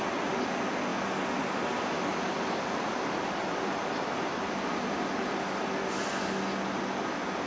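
Hong Kong Light Rail fourth-generation train standing at the platform, its on-board equipment running with a steady rushing hum and a low steady tone. A short hiss about five and a half seconds in.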